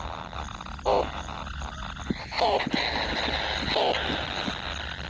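Kingfisher nestlings calling in their burrow nest: short calls repeated about every second and a half.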